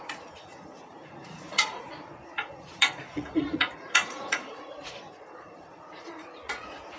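Metal spoon clinking and scraping on a glass tabletop, a scattered series of about ten short, sharp clicks as it scoops at paper banknotes.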